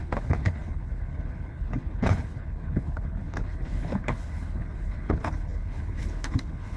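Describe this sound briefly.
A steady low rumble with scattered sharp clicks and knocks of gear on a fishing boat.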